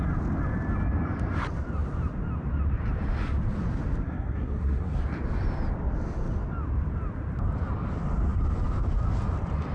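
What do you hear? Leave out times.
Small clicks and rustles of fishing tackle being handled as a two-hook flapper rig is baited with squid strip, over a steady low rumble of wind and water.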